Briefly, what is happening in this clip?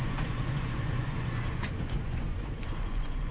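Kenworth T800 dump truck's diesel engine running steadily, heard from inside the cab as it rolls slowly over a dirt site.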